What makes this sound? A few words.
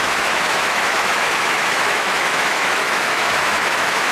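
audience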